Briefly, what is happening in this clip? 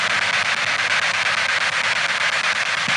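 P-SB7 spirit box, an AM/FM sweep radio, scanning through stations: a steady hiss of radio static from its small speaker.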